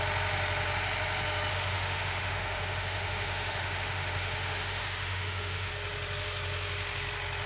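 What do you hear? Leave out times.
Massey Ferguson 375 tractor's four-cylinder diesel engine running steadily under load while pulling a laser land leveler through loose soil. The strain on the engine shows that the leveler's blade is carrying earth and the field is being levelled properly. It grows slightly fainter as the tractor moves away.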